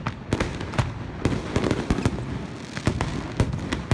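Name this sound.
fireworks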